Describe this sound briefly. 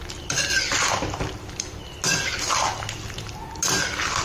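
A spatula stirring chunky vegetable curry in a metal kadhai, scraping and knocking against the pan.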